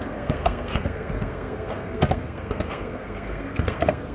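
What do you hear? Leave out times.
Typing on a computer keyboard: a run of faint, irregular keystroke clicks.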